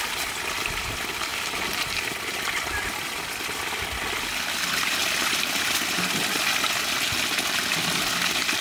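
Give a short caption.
Water pouring steadily over a stone ledge as bunches of fresh herbs are rinsed in the flow.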